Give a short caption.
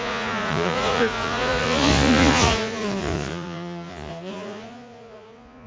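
Turbocharged four-cylinder rally car passing flat out.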